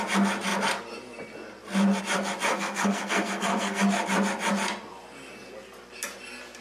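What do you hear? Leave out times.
Round rasp filing a spiral groove into a wooden spindle by hand: three single strokes.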